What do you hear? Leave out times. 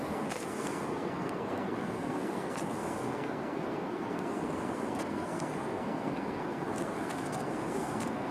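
Steady rush of a river's current.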